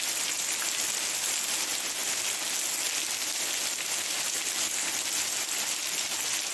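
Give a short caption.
Steady rain falling through leafy trees: an even hiss of many drops that holds at the same level throughout.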